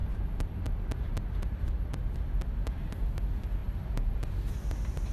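Steady low rumble of a moving passenger train heard from inside the carriage, with light clicks every fraction of a second for the first four seconds or so.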